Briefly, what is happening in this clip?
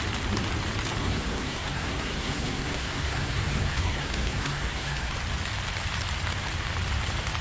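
Steady heavy rain falling.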